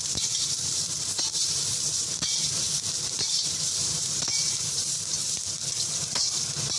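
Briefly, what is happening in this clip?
Shredded cabbage, carrots and capsicum sizzling in a wok in a little oil as they are stir-fried.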